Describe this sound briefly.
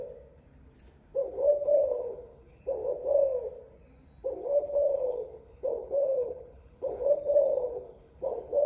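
Caged spotted dove of imported Malaysian-bred stock cooing.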